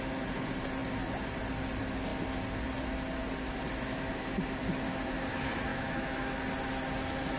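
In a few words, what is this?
machine hum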